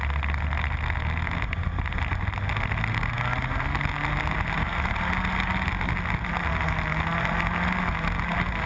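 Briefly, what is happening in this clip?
Rotax Max 125cc single-cylinder two-stroke kart engine, heard from a camera on the kart.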